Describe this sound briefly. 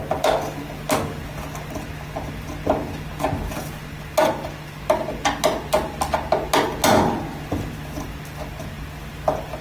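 Irregular clicks and knocks of plastic against sheet metal as a replacement Whirlpool dryer door switch is handled and pressed into its mounting hole in the cabinet's front panel, some coming in quick clusters. A low steady hum runs underneath.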